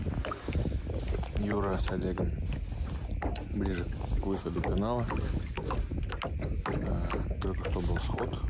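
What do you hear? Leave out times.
Small waves lapping and slapping irregularly against a metal boat hull, with wind rumbling on the microphone.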